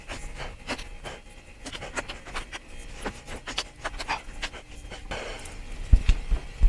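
Primary tufting cloth being pulled taut by hand and pressed onto the edge of a tufting frame: faint scratching with many small clicks, and a few dull low thumps near the end.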